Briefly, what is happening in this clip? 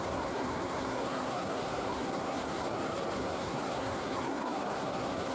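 Heavy rain falling in a steady, even hiss of a downpour.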